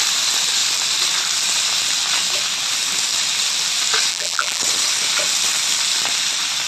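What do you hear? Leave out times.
Whole marinated tilapia (jilebi fish) shallow-frying in oil on a flat iron tawa: a steady sizzle with scattered sharp crackles of spattering oil.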